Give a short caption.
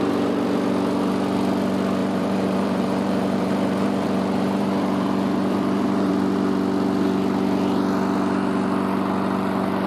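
Push lawn mower engine running steadily at a constant speed, its exhaust feeding a homemade fogger that is putting out thick fog.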